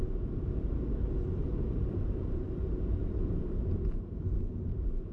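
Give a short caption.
Car being driven on a country road, heard from inside the cabin: a steady low rumble of engine and tyres, with a few brief dips in level.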